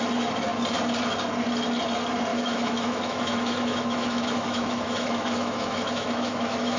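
Planetary mixer running steadily, its motor giving a continuous even-pitched hum as the beater turns through batter in the stainless steel bowl.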